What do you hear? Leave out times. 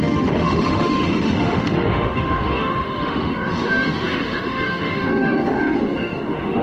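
Freight train of covered hopper cars passing close by at speed, steel wheels clacking over the rails.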